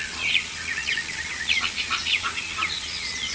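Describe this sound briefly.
Many birds chirping and calling together: a dense chorus of short, quick chirps and sweeping calls.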